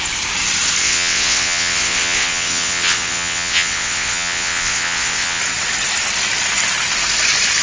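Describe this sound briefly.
A steady high hiss runs throughout, with a few faint clicks.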